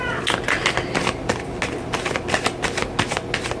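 Tarot cards being shuffled by hand, faint, as a run of soft card clicks. Right at the start a cat gives one short meow that rises and falls.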